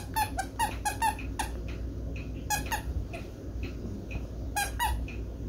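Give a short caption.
Squeaky plush dog toy squeaking in short squeezes as a puppy chews it.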